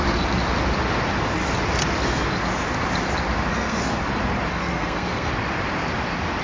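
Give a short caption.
Steady rumble of distant road traffic, easing slightly in level.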